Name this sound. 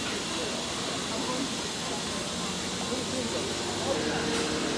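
steamer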